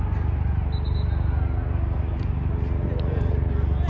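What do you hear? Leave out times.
Scattered distant shouts and voices of players across an outdoor soccer pitch over a steady low rumble.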